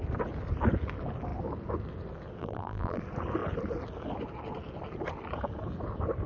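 Onewheel rolling over a bumpy dirt trail: steady tyre rumble with scattered clicks and pops from small stones and bumps, and wind buffeting the microphone.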